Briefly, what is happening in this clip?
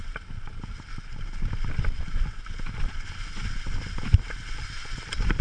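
Mountain bike rolling over a leaf-covered dirt trail, heard from the bike itself: an uneven low rumble and rattle from the tyres and frame over bumps, with wind on the microphone and a few sharp knocks.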